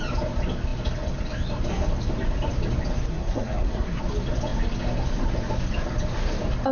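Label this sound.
tap water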